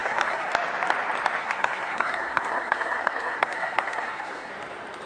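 Spectators applauding, dense clapping that dies away about four and a half seconds in.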